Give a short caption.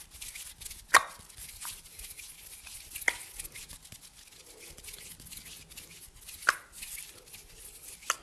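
Close-miked ASMR mouth sounds.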